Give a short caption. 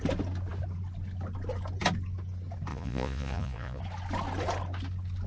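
Water lapping and splashing against a small boat's hull in irregular small slaps, over a steady low hum.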